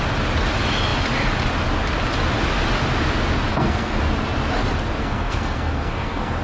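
Steady low rumble and hiss of background noise, with a light click near the start and a single knock about three and a half seconds in.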